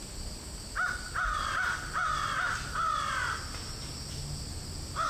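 Crows cawing: a quick run of about six harsh caws, the last one drawn out, then a single caw near the end, over a faint steady hiss.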